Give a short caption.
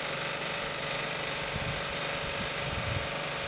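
A vehicle engine idling steadily, a constant hum with a hiss over it.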